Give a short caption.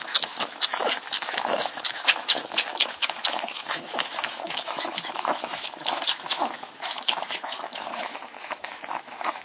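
Newborn Shar-Pei puppies nursing: rapid wet suckling and smacking clicks, with occasional thin squeaks and whimpers.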